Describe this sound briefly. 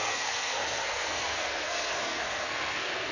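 Boeing 747-400's four turbofan engines at takeoff thrust.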